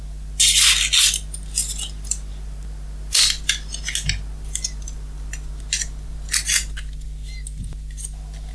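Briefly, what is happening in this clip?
Protective plastic wrap being peeled and crinkled off a small plastic power adapter: a string of short crackles, rustles and sharp little clicks, with gaps between them.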